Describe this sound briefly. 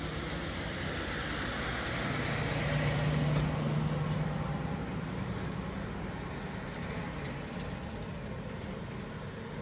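Road traffic: vehicle engines running steadily.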